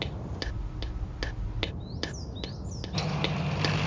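Steady ticking, about three ticks a second, over a low rumble, with a few short bird chirps about two seconds in. About three seconds in, a low steady hum sets in under the ticking.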